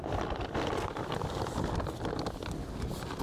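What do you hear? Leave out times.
Plastic cement and feed sacks rustling and crinkling as a man pushes through them and crawls into a small pallet-built hut.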